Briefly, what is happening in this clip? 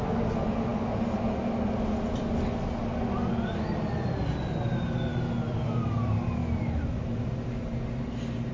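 Solaris Urbino 12 city bus's Euro 6 diesel engine and driveline running steadily.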